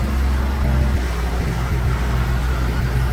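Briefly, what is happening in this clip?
Diesel engine of a Niigata asphalt paver running steadily with a constant low hum.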